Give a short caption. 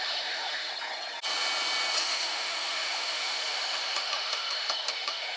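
An air angle grinder with a surface conditioning disc whines on a steel rod.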